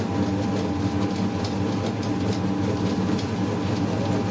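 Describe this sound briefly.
Naswar (snuff) grinding and mixing machine running steadily, its iron pan turning as the tobacco mixture is worked, with a constant mechanical hum and rumble.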